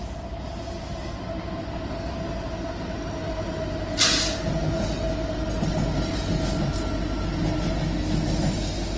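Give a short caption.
Freight trains passing.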